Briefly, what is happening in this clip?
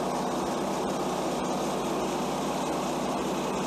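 Woodland Mills HM126 portable bandsaw mill running steadily, its small gasoline engine driving the band blade through a maple log.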